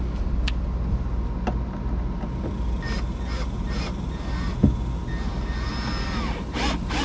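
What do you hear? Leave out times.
Cordless drill driving screws to fasten a boat's step lid back down.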